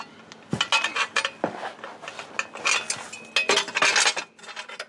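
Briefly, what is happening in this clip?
Ricochet aluminum A-arm guard plate and its mounting bolts being handled and fitted against a UTV's front A-arm: irregular metallic clinks and clicks as the bolts are started by hand.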